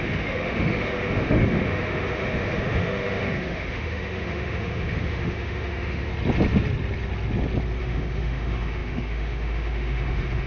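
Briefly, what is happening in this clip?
A small motorboat's engine running steadily while under way, with wind buffeting the microphone.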